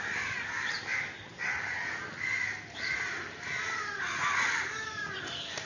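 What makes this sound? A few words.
crow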